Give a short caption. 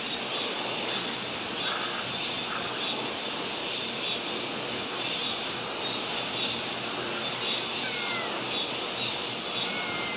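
Kittens giving a few short, high, falling meows now and then, over a steady high-pitched chorus of insects.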